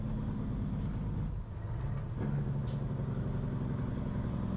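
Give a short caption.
2006 Peterbilt 379's CAT C15 diesel engine pulling the truck down the road.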